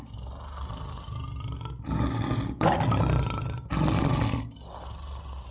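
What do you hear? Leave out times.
Male lion roaring.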